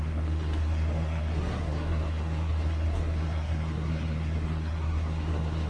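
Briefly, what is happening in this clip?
UTB 445 tractor's diesel engine running steadily at constant speed, heard from inside its cab.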